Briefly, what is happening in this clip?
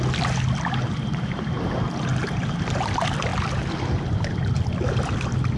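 Lake water lapping and trickling, with scattered light clicks and a steady low hum underneath.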